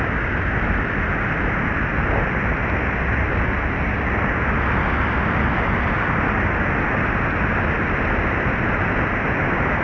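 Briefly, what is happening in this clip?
Water pouring over a low concrete weir, a steady rushing noise that grows gradually louder.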